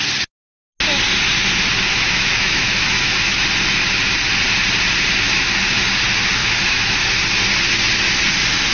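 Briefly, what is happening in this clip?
Steady machine noise of air and fans from a Roastinstep electric continuous coffee roaster, with a low hum underneath.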